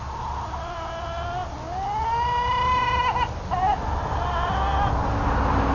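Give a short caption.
Flock of birds flying overhead, calling.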